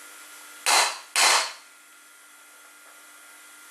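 Two loud, sharp knocks about half a second apart, each dying away quickly.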